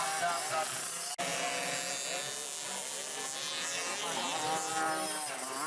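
Several 50cc motocross bikes' two-stroke engines revving hard, their pitch climbing and dropping repeatedly as the riders open and close the throttle and shift. The sound breaks off for an instant about a second in.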